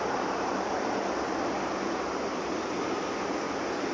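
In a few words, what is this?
jet airliner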